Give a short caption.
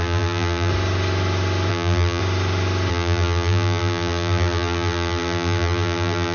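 Diesel engine of a fire hydrant pump set running steadily at speed during its test run, having started automatically when the system pressure was dropped.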